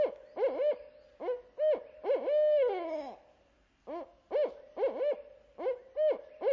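Barred owl hooting its 'who cooks for you, who cooks for you-all' call twice: each phrase is about eight hoots and ends in a long drawn-out note that falls away.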